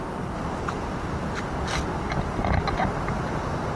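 A few clicks and knocks from a handheld camera being turned around in the hand, bunched together about two to three seconds in, over a steady outdoor background hiss.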